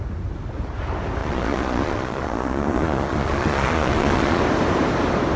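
Ocean surf on a sandy beach: a wave breaks and washes up the shore, its rushing hiss building from about half a second in, peaking around the middle and easing near the end.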